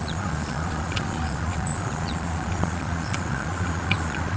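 Outdoor ambience: a steady low rumble with a few short, high bird chirps and scattered light ticks.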